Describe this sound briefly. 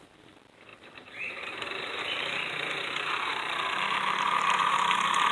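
HO scale model diesel locomotive running along the track: its motor and wheels make a steady whirring.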